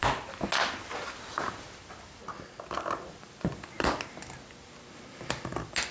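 Scattered light clicks and taps as a leather knife sheath and small leatherworking tools are handled on a workbench, with a short scraping rustle near the end.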